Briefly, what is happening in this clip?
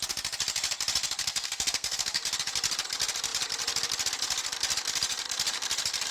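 A machine clattering rapidly and steadily, a dense run of fast mechanical clicks that does not let up.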